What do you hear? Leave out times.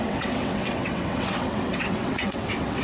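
Lug nuts and a wheel nut wrench clinking and rattling as the nuts are tightened on a spare wheel, in irregular clusters of sharp metal clicks over a steady background hum.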